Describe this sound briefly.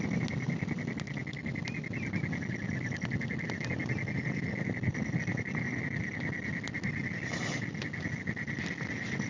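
A steady, high-pitched insect trill with a fast even pulse, over a low hiss from the open fire, with a few sharp pops from the burning straw and leaves.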